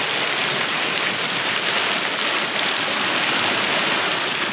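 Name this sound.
rain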